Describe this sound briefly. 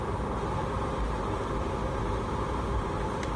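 Boeing 757-200 jet engines running at idle, heard from inside the cabin over the wing as the airliner taxis slowly: a steady noise with a low, even hum and a few faint ticks.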